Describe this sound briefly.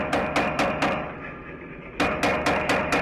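Power hammer forging a white-hot steel bar.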